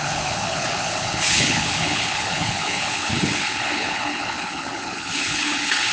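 Steady hissing noise that gets louder about a second in, with a single sharp click near the end.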